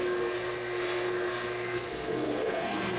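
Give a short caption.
Spindle sander with a small-diameter 60-grit sleeve running with a steady motor hum and whine.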